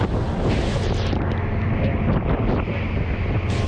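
Jeanneau DB/37 motor boat running at about 25 knots in a rough sea: the steady drone of its twin Volvo Penta D4 diesel engines under the rush of water and spray off the hull, with wind on the microphone. A louder hiss comes back near the end.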